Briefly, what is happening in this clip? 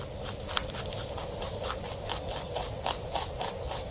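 Pet rabbit chewing and crunching kale leaves.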